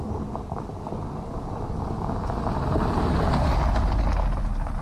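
Jeep Renegade with its 1.0-litre three-cylinder turbo petrol engine approaching on a gravel road: engine rumble and tyres crunching over gravel, growing louder as it nears, loudest about three and a half to four and a half seconds in. The sound cuts off near the end.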